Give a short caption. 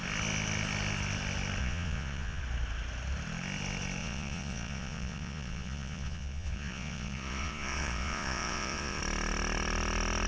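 Honda 185 grass kart's single-cylinder four-stroke engine running hard under throttle.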